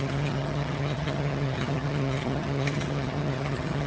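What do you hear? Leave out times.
Small metal clicks and ticks from a hex key and screws as the valve actuator is fastened onto the exhaust, scattered irregularly over a steady low hum.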